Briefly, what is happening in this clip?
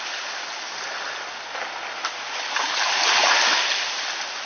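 Tsunami seawater rushing along a flooded street.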